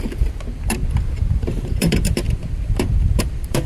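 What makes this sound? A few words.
rifle shot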